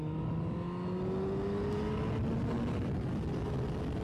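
Yamaha Fazer 600's inline-four engine pulling hard as the motorcycle accelerates, its note rising steadily in pitch, with wind rush growing as it gathers speed.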